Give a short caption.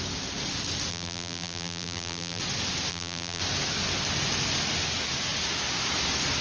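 Heavy tropical downpour: rain pouring down hard, a dense, steady hiss of water hitting the ground and the metal fence.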